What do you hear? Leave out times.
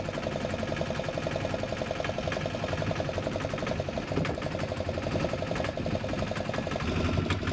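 A fishing boat's engine running steadily under way, a continuous low hum with a fast, even pulse.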